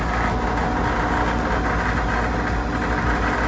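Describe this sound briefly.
A steady low mechanical hum with a hiss over it, unchanging throughout.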